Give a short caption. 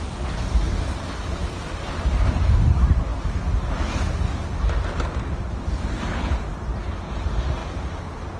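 Wind buffeting the microphone.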